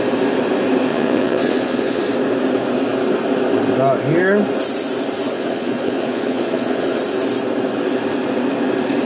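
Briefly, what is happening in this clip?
Airbrush spraying paint in bursts of hiss.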